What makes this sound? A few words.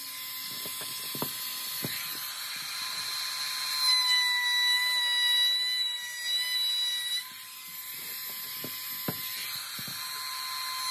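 orbital sander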